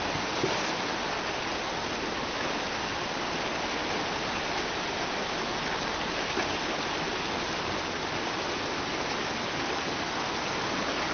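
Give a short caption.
Steady rushing of a rocky mountain creek, an even hiss of water without let-up.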